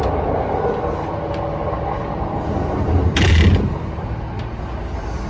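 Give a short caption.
Electric train carriage running noise: a steady low rumble inside the car.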